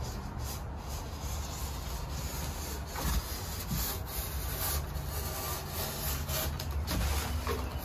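Utility knife blade scoring a 2-inch Owens Corning Foamular XPS rigid foam board along a marked line, a steady scraping drag with a couple of louder strokes.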